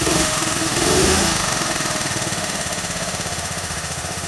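1971 Honda PC50 moped's small single-cylinder four-stroke engine idling, freshly rebuilt with a rebored cylinder and new rings after some 30 years without running. It picks up briefly about a second in, then settles to a steady idle.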